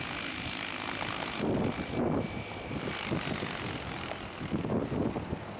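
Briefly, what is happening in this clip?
Tazer 800 radio-controlled helicopter hovering just above the ground.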